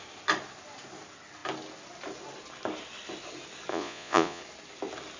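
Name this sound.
stirring pan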